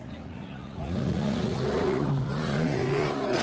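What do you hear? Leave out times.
V8 muscle cars, including a Dodge Charger and a Ford Mustang, accelerating hard away one after another, engines revving up in several separate bursts.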